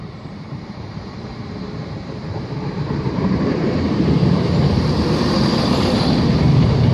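Class 170 Turbostar diesel multiple unit arriving at a platform. Its engine and wheel noise grow steadily louder as it draws in and passes close by, and are loudest in the second half.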